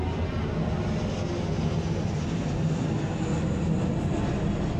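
Steady, loud street din dominated by motor traffic noise.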